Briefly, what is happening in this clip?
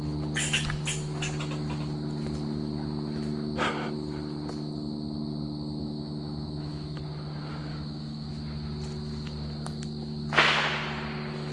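Footsteps crunching through dry leaf litter.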